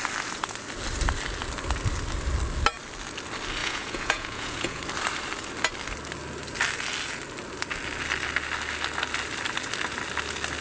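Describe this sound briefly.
Rice paper, egg and bean sprouts sizzling steadily as they fry in a stainless steel pan over a gas camping burner. Now and then a metal spatula scrapes and knocks against the pan as it is worked under the wrap to flip it.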